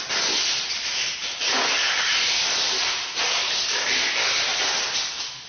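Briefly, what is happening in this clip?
Tape being pulled off a roll in several loud ripping strips, each starting suddenly, the last one long, while a man's legs are bound to a chair.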